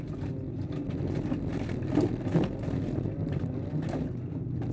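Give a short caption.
Honda Civic folkrace car's engine heard from inside the stripped, roll-caged cabin, revving up and down through the gears around the track.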